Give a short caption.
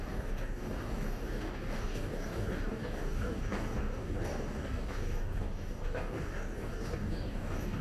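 Seoul Subway Line 2 train running on the rails: a steady rumble of wheels and track, with a faint high wheel squeal coming and going.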